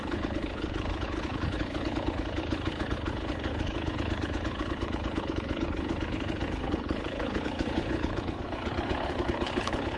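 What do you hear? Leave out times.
KTM 300 XC two-stroke single-cylinder dirt bike engine running at low, fairly steady revs while riding a trail.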